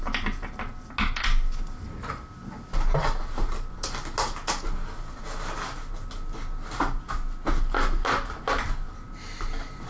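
Trading cards being handled and sorted: irregular light taps and clicks as cards and card stacks are set down and squared, with soft shuffling.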